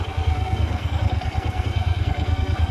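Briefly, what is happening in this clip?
Royal Enfield Interceptor 650's 648 cc parallel-twin engine running at low revs as the motorcycle rolls slowly, with a steady, even exhaust pulse.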